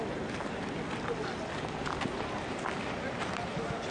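Outdoor ambience of indistinct distant voices over a steady background hiss, with a few faint clicks and one short sharp tick about three seconds in.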